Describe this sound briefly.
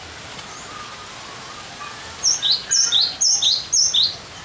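Cinereous tit (glatik batu) singing.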